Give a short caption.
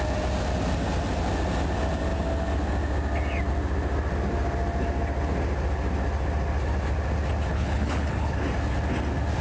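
A freight train passing close by.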